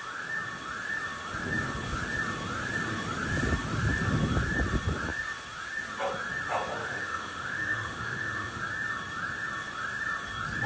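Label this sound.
siren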